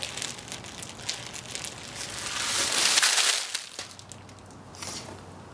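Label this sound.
plastic packets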